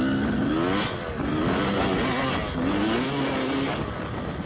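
1993 Yamaha YZ250 two-stroke single-cylinder dirt bike engine revving as the bike is ridden. Its pitch rises through the first second, there is a brief sharp noise about a second in, then the revs rise and fall twice and ease off near the end.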